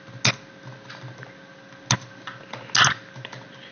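Typing on a computer keyboard: scattered keystrokes, three of them loud, about half a second, two seconds and three seconds in, with fainter taps between.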